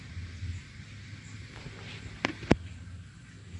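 Two sharp clicks about a quarter-second apart, a little past the middle, over a faint low background hum.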